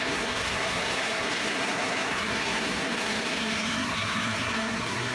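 Fully automatic hydraulic horizontal cardboard baler and its feed conveyor running, giving a steady mechanical hiss and rumble over a few steady hums from the pump motor. A deeper hum joins about four seconds in.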